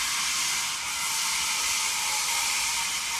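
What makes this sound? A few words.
hiss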